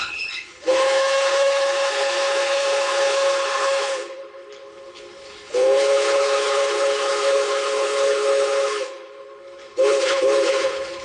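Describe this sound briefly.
Steam whistle of a replica Type A vertical-boiler Climax geared logging locomotive, blowing four blasts (long, long, short, long), the standard grade-crossing signal.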